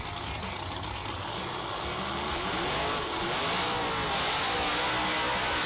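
Drag race car engine revving, its pitch rising and falling a few times about halfway through, then held higher and steady.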